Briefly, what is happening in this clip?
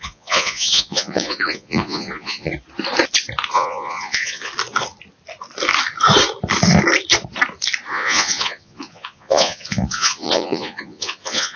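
Close-miked eating sounds: a person biting and chewing food, with irregular wet smacks, sticky mouth clicks and a little crunch, pausing briefly a couple of times.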